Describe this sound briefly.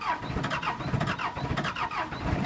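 4BT Cummins four-cylinder turbo diesel in a 1977 Ford pickup cranking on the starter in a −6 °F cold start, with no grid heater, block heater or throttle.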